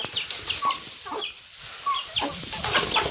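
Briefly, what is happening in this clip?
A flock of free-range chickens clucking while they peck at scattered feed, many short calls overlapping.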